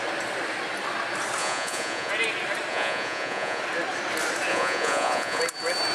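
Busy murmur of many voices in a large sports hall, broken by several sharp metallic clicks of sabre blades striking. A thin, steady high tone starts near the end.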